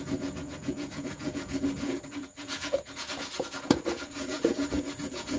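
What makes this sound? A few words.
hand scrubbing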